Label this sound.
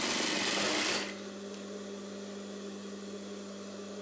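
sewing machine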